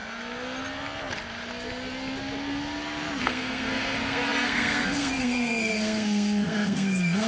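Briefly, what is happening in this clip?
Peugeot 208 VTi R2 rally car's 1.6-litre naturally aspirated four-cylinder engine revving hard at full throttle, its pitch climbing and dropping again and again through gear changes and lifts.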